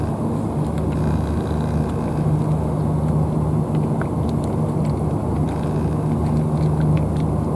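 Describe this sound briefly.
A cat eating from a tray, its chewing heard as faint scattered clicks, over a steady low engine hum that is the loudest sound throughout.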